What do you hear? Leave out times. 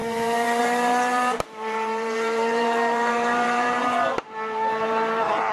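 Renault Clio R3 rally car's naturally aspirated four-cylinder engine at full throttle, accelerating away.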